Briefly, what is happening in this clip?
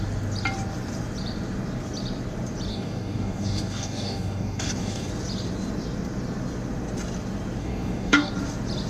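Coke forge's air blower running with a steady hum while a steel poker breaks up and shifts coke on top of the fire, giving a few sharp metallic clinks.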